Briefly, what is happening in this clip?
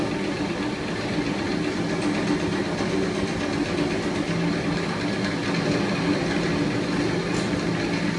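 Homemade magnet-engine rig driven by a small 24 V electric motor, running steadily with a mechanical hum from its motor and spinning flywheel.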